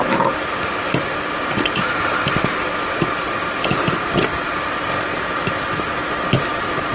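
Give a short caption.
Light, irregular clicks and taps as a diecast model car and the plastic ramps of a model car transporter are handled.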